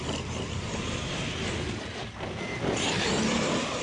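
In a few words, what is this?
RC truck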